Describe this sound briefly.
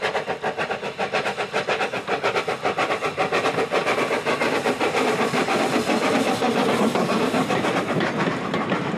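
SECR P class 0-6-0T steam tank engine working a short goods train.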